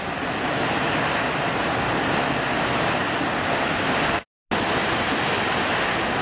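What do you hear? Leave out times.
Heavy tropical rain pouring down in a loud, steady hiss, with strong wind tossing palm fronds and trees.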